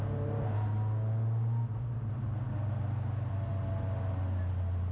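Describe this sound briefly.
Race car's engine heard from inside its stripped cabin, running hard under load, its pitch stepping down and back up several times as the car shifts and lifts through corners.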